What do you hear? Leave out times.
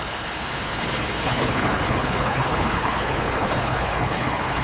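Steady road traffic noise as cars pass on a city street.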